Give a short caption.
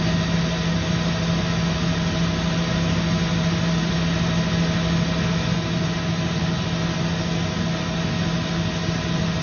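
Steady, unbroken drone of helicopter engine and rotor noise, with a strong low hum and no changes.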